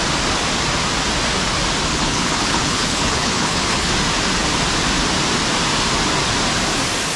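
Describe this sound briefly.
Large waterfall's water rushing as a steady, even noise.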